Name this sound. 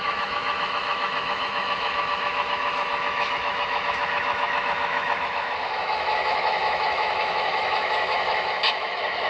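model locomotive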